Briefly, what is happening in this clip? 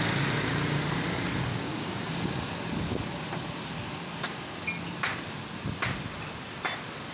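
Road traffic, motorbikes and other vehicles, passing close with engines running.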